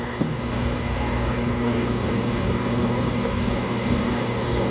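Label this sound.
wood lathe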